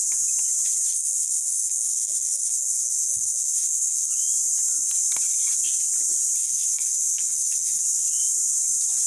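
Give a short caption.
Steady, high-pitched chorus of insects buzzing in the surrounding vegetation, with scattered faint clicks and a few soft low knocks.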